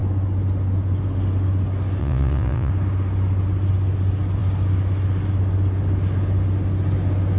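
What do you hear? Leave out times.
Diesel-electric freight locomotive approaching, its engine a steady low drone that grows steadily louder as the train draws near.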